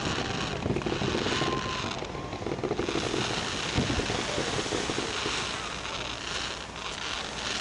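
Fireworks display: a steady crackle of bursting fireworks, with one loud boom near the end.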